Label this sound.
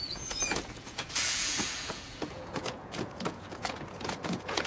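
bus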